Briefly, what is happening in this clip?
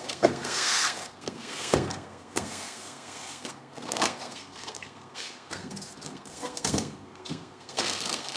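Plastic bag crinkling and foam packing rustling as a boxed mini PC is unpacked by hand.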